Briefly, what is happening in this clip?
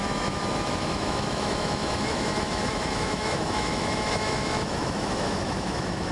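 Race car engine heard onboard under load, with wind and road noise.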